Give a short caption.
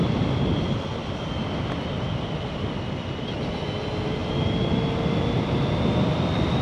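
BMW K1200GT four-cylinder motorcycle running on a wet road in the rain, with engine rumble and road and wind noise.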